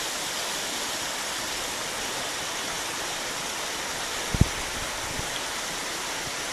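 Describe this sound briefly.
Shallow river rapids rushing over stones, a steady even rush of water.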